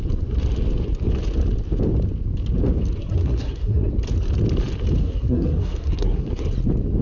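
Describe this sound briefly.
Mountain bike riding fast down a rough dirt trail: a constant low rumble of wind buffeting the microphone and tyres on the ground, broken by frequent knocks and rattles from the bike over bumps.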